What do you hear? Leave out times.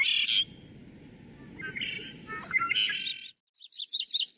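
Wild songbirds singing in five short cut-together stretches, each with a faint outdoor background that drops out in the brief gaps between them. A red-winged blackbird sings first and a northern cardinal comes later; several stretches end in quick, buzzy trills.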